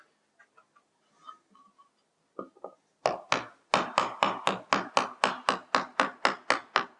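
A mallet tapping the two boards of a through-dovetail joint together: faint handling sounds, then a steady run of light blows, about four or five a second, from about three seconds in. The tight spots that the lead marked have been pared, and the joint is going together: it sounds better.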